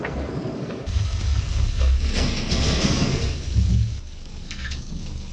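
Water splashing and churning as a pontoon boat slides off its trailer into the lake. From about a second in, wind rumbles on the microphone in gusts, then eases near the end.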